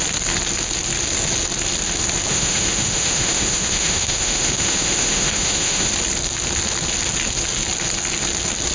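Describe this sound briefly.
Heavy monsoon rain pouring down in a steady, dense hiss.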